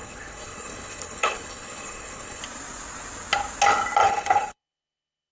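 Wooden spatula knocking and clinking against a non-stick kadai as cashews are stirred in hot ghee: a single faint click early on, then a quick cluster of sharp clicks with short ringing near the end. The sound then cuts out to dead silence.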